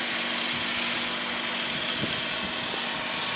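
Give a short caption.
John Deere 6R 250 tractor's six-cylinder diesel running steadily under load as it pulls a reversible plough through the soil.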